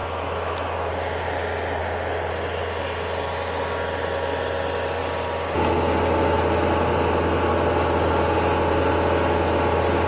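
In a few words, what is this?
tractor engine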